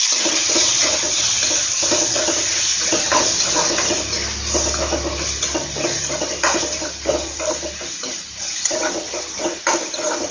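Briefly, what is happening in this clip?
Chopped onions and tomatoes sizzling in oil in a steel kadai, with a steady hiss and the steel spoon scraping and clicking against the pan as they are stirred. They are being fried down until soft, salted to soften faster. A steady low hum runs underneath.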